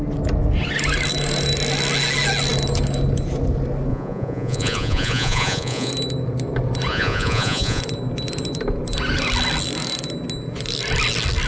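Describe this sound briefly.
Spinning reel being worked while playing a fish, its gears and ratchet clicking in irregular spells, over a steady low hum.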